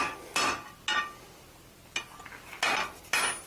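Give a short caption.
Hand hammer striking a red-hot iron bar on an anvil.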